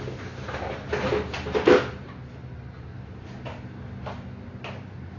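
Kitchen handling noises: a burst of rustling and knocking in the first two seconds, loudest just before two seconds in, then a few scattered sharp clicks.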